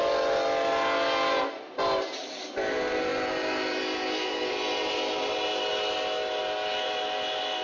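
Lead BNSF diesel locomotive's air horn blowing as it passes close by: a long blast ending about one and a half seconds in, a short toot, then another long blast held to the end, the pattern of a grade-crossing signal. The rumble of the train's wheels runs underneath.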